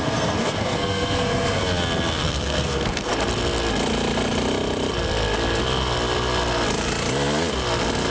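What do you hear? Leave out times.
Dirt bike engine running right at the bike-mounted microphone, its pitch rising and falling with the throttle several times.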